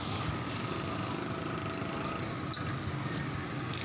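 Steady small-engine rumble with a faint light click about two and a half seconds in.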